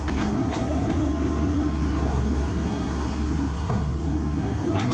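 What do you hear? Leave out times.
Komatsu PC130 excavator's diesel engine running steadily under load with a steady high whine, as the arm swings and the bucket digs and dumps soil.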